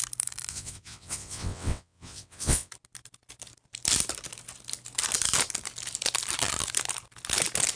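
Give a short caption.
Packaging being torn open and crinkled by hand in irregular scratchy bursts, with a couple of short pauses.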